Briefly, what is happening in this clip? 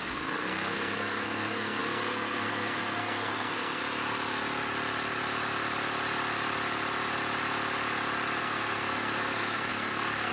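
Lego V-twin vacuum engine running at high revs, powered by the loud rushing suction of a vacuum cleaner.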